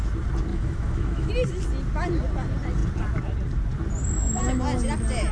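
Steady low outdoor rumble with short snatches of people talking, and a thin high whistle for about a second and a half near the end.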